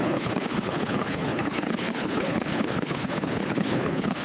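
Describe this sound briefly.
Large professional fireworks display: a dense, unbroken barrage of aerial shell bursts and crackling, at an even loudness with no pauses.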